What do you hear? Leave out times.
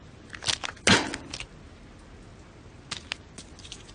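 Foley of eating ice cream from a small cup: scattered small clicks, scrapes and crinkles of a spoon against the cup, bunched in two busier stretches, over a faint hiss.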